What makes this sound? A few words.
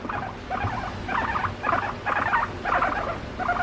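guinea pig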